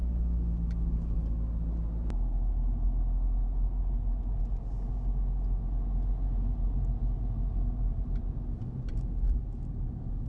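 Car driving along a winding road, heard from inside the cabin: a steady low engine and tyre rumble. About two and a half seconds in there is a click and the rumble shifts slightly.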